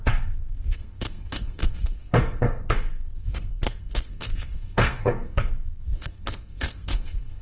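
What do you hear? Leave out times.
A large tarot deck shuffled by hand: a quick run of crisp card clicks and flicks, coming in several runs with short pauses between.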